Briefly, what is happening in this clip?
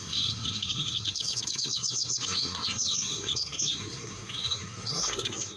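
Domestic canary singing in the busy 'ngeriwik' chattering style. It starts with short bursts of quick chirps and fast trills with brief gaps between them.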